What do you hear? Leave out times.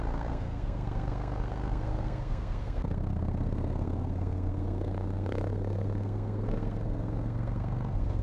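Harley-Davidson Street Bob's V-twin engine under way on a ride.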